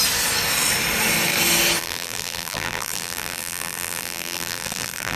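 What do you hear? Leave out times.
CNC metal spinning lathe running, its forming roller pressed against a spinning sheet-metal workpiece on the mandrel, giving a steady rasping rub.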